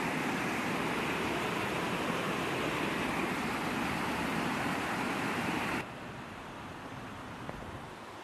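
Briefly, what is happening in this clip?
Creek water rushing over rock ledges in small waterfalls, a steady hiss.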